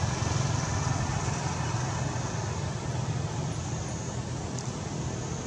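Steady low rumble of distant road traffic with a hiss, easing off slightly.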